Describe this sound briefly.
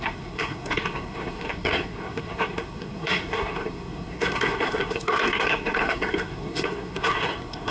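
LEGO Technic plastic connector pieces clicking and clattering against each other as they are handled and fitted together. Scattered sharp clicks.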